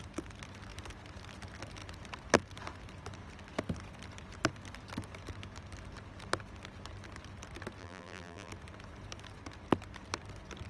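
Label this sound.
rain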